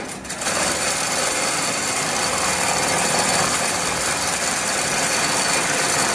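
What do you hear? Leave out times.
Hightex programmable pattern sewing machine running steadily, stitching a programmed pattern through heavy material clamped in its moving frame.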